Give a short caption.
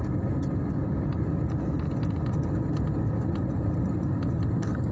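Jet airliner cabin noise in flight: the turbofan engines and rushing air make a loud, steady low rumble, with a faint steady whine above it.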